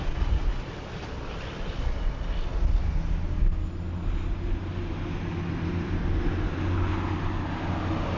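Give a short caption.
Heavy-haul diesel semi-trucks pulling lowboy trailers away under load, their engines running loud.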